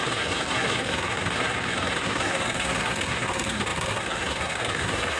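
Diesel engine of the crane or tractor idling steadily with a knocking beat, with a brief rattle about three and a half seconds in.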